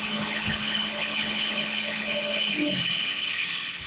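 Cotton candy machine's spinning cast head running with a steady hum and hiss; about three seconds in the hum drops in pitch and the sound fades as the machine winds down.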